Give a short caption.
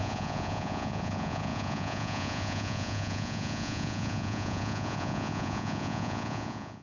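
Single-engine hovercraft running, with its lift fan and twin 8 ft variable-pitch propellers turning. It makes a steady loud drone with a strong low-pitched engine tone.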